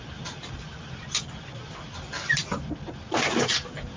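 Scissors working at thick denim: two sharp snips a little over a second apart, then a short rasping cut near the end. The blades are struggling with the heavy jeans fabric.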